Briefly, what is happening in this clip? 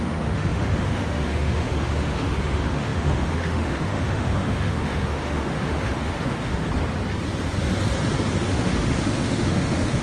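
Tulip bulb washing and grading machinery running: a steady mix of motor, conveyor and rattling bulbs with rushing water.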